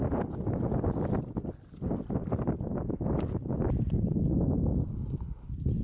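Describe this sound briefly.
Wind buffeting the microphone outdoors: a loud, uneven low rumble that drops away for moments several times.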